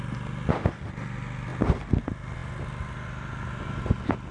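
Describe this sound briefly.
Exmark Turf Tracer walk-behind mower's engine running at a steady speed.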